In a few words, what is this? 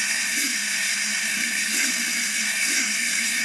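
nitro engine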